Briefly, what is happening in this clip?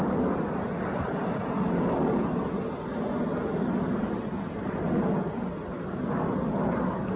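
Twin turbofan engines of an Airbus A330 jetliner climbing out after takeoff, a continuous loud jet rumble that wavers in strength.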